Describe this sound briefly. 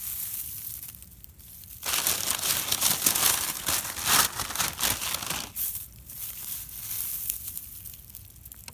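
Dry straw stubble and loose grain crunching and rustling as hands gather it, in uneven bursts with a few sharp crackles.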